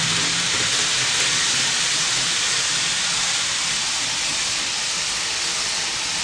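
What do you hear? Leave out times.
An N gauge model of the Kato 0 Series Shinkansen running along the layout track: a steady rushing hiss of wheels and motor, with a faint low hum underneath.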